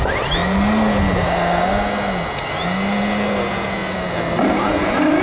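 Radio-controlled model aeroplane flying overhead: the steady drone of its small engine and propeller, rising and falling gently in pitch several times as it manoeuvres.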